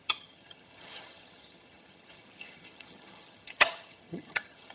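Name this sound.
knocks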